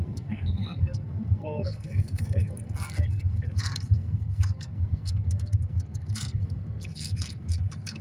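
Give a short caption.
Road noise inside a moving vehicle: a steady low rumble of engine and tyres, with scattered small clicks and rattles.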